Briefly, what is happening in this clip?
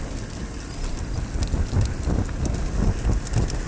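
Trials motorcycle ridden over rough mountain grassland, heard from the rider's own bike: an uneven low rumble with frequent knocks and rattles as it bumps over the ground.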